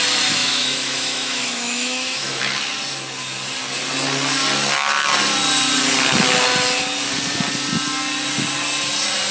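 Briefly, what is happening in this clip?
Align T-Rex 600 Pro radio-controlled helicopter flying, its rotor and drivetrain whine running steadily and shifting pitch as it manoeuvres.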